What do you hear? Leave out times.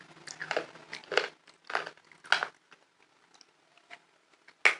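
Close-miked crunching and biting of hard homemade chalk and red-clay lollipops: irregular sharp crunches and clicks.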